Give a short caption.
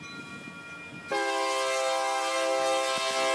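Union Pacific diesel locomotive's multi-note air horn sounding long, long, short, long, the grade-crossing signal. The last long blast is the loudest, as the lead locomotives pass close by. A steady rumble of the moving train runs between the blasts.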